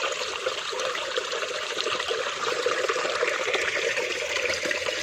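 Water from a small hill spring trickling and running steadily, a little louder in the last couple of seconds.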